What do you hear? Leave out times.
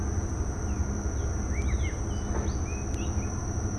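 Steady high-pitched drone of insects in the vegetation, with a few brief bird chirps over a constant low rumble.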